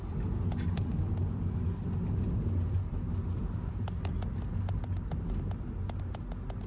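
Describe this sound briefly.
Car interior road noise while driving: a steady low rumble of tyres and engine, with scattered faint ticks.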